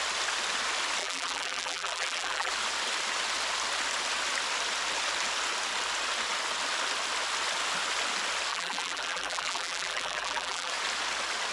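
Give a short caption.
A small stream's water flowing steadily, an even rushing hiss with no breaks.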